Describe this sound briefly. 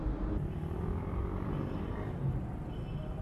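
Riding a motorcycle in city traffic: steady engine and road noise.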